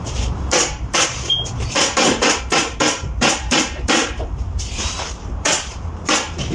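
Pneumatic staple gun firing over a dozen sharp shots, two or three a second, driving staples through roof shingles into a wooden roof.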